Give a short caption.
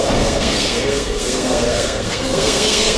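Handheld whiteboard eraser rubbed back and forth across a whiteboard, wiping off marker writing: a continuous scrubbing that swells and fades with each stroke.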